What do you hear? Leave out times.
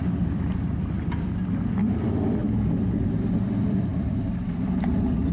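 Jeep Grand Cherokee ZJ's 5.2 V8 engine working under load as the vehicle crawls over dirt mounds, its revs rising and falling several times.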